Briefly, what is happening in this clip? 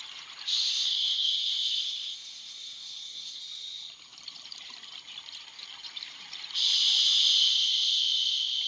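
A scuba diver breathing through a regulator, heard underwater.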